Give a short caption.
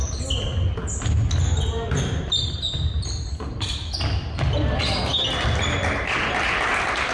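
Indoor volleyball play in an echoing gym: the ball being hit and landing in sharp smacks, with players and spectators calling out.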